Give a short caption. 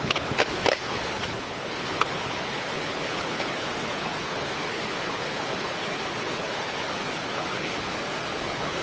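Steady rushing of flowing water, even throughout.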